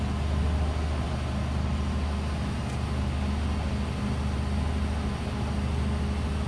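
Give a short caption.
Fire truck's diesel engine running steadily at idle close by, a constant low drone.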